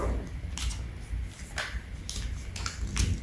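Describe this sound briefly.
A sheet of origami paper being folded and creased by hand: faint, irregular crackles and rustles of the paper, with a few sharper snaps as creases are pressed.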